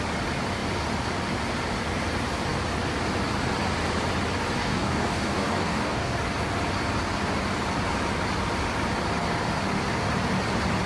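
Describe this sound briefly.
Steady road traffic on a busy city street, cars, buses and trucks running past.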